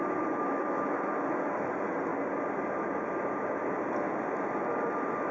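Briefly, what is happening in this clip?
Steady hiss of escaping steam from a DR Class 23.10 steam locomotive standing at the platform, with a faint constant tone running through it.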